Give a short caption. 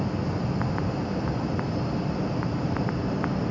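Steady low rumble of distant city traffic. Faint short ticks or chirps are scattered through it.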